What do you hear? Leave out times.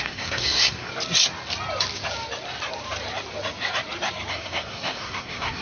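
Two dogs play-wrestling on a foam bed: panting breaths and scuffling.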